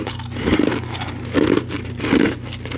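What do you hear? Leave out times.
Close-miked chewing of powdery ice, soft crunches.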